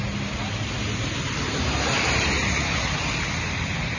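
Heavy rain falling steadily, with wind rumbling on the microphone.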